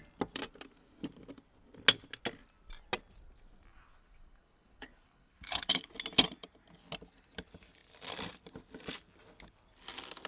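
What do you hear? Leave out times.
A hand-held metal lever press used to juice pomegranate seeds being handled: irregular sharp clinks and clacks of metal and glass as it is tapped on a glass bowl, opened, loaded and closed, with a few louder knocks.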